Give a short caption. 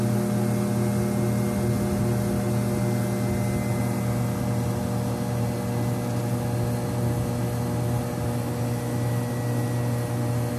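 Beckman J2-21 refrigerated centrifuge running with its rotor at about 11,000 rpm: a steady machine hum made of several tones, with a faint high whine that drifts slowly down in pitch.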